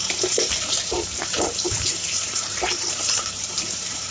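Silicone spatula stirring sautéed onions and Schezwan sauce in a pot: faint, irregular scrapes over a light frying sizzle.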